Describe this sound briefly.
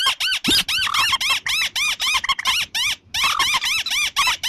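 A bird-lure recording of mixed swamphen, crake and rail calls: a dense, overlapping stream of rapid, sharp, squeaky arched notes.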